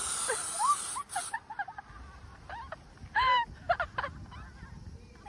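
Aerosol spray can hissing into the vent fan of a fan-cooled jacket in one long burst of about a second and a half, broken by a short gap near its end.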